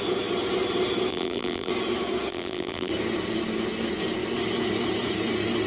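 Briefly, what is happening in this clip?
Cordless drill with a round hole-saw cutter running steadily as it bores through the plywood behind a garage wall.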